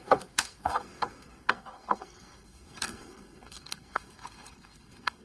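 Light clicks and taps of a plastic RC buggy's body and chassis being handled and turned over in the hands. The clicks come thickly for the first few seconds, then thin out.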